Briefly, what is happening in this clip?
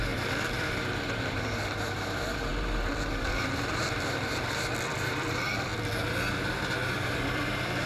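Snowmobile engine running at race speed, heard from on board, its pitch rising and falling again and again with the throttle, over wind and track noise.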